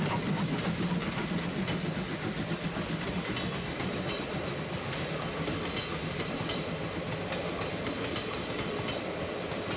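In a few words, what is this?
steam train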